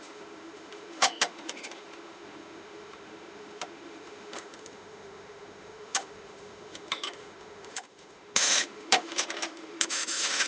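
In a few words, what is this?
drill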